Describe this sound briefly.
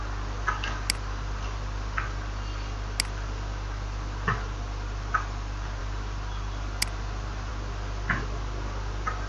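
Computer mouse clicking.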